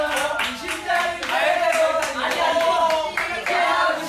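A group of young men clap in rhythm and sing or chant along together with loud voices, with hand claps cutting through about two or three times a second.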